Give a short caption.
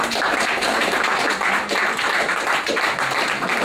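Audience applauding.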